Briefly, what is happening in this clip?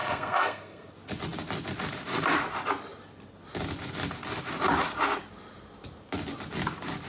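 Large kitchen knife slicing a red onion on a chopping board.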